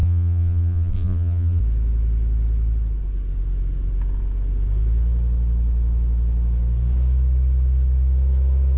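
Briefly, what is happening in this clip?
Pickup truck engine running at low driving speed, heard inside the cab as a steady low drone.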